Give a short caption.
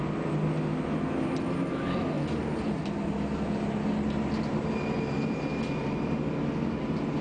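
Scania L94UB city bus under way, heard from inside the passenger cabin: a steady engine drone over road and cabin noise. Its ZF automatic gearbox is very quiet.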